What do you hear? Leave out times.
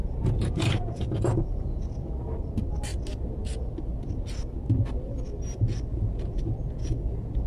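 Small metal parts clicking and clinking as screws and fittings are worked onto a sewing machine motor's end plate by hand, with a cluster of sharp clicks early on and one more later.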